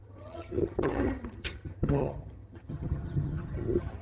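Tennis rally: racquet strikes on the ball about a second in and again about two seconds in, with a short vocal sound around the first shot. A low rumbling noise follows near the end.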